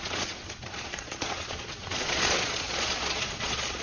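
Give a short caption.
Newspaper crinkling and crackling as it is peeled and crumpled away from a wrapped camera.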